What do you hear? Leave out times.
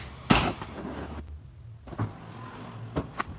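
PVC-sheet kitchen cabinet doors being worked by hand.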